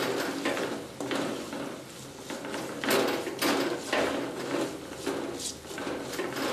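Slotted wooden spatula stirring and scraping sautéing onions and spice powder around an earthenware clay pot, in a series of irregular scraping strokes.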